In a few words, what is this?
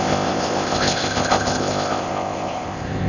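lathe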